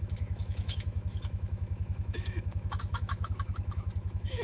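Side-by-side utility vehicle's engine running at a steady idle, an even low throb of about twelve pulses a second.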